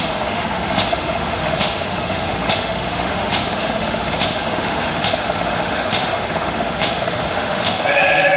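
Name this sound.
stationary engine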